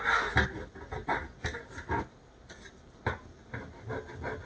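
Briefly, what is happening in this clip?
Rustling with scattered sharp clicks and taps, from hands working a paper cutting template against a door.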